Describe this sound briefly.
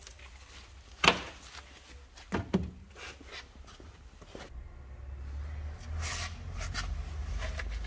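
Irregular bursts of rustling and scraping, like material being torn or rubbed, from handling around a stripped, rusty car body.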